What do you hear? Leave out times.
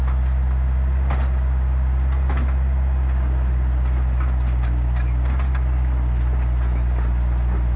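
Bobcat S175 skid-steer loader's diesel engine running steadily under hydraulic load as its backhoe attachment digs in soil. Scattered knocks and scrapes of the bucket in dirt and stones.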